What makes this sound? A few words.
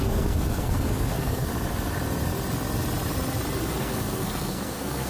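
helicopter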